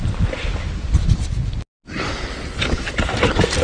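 Outdoor wind and camera-handling noise with scattered light knocks and rustles, broken by a brief drop to total silence about halfway through.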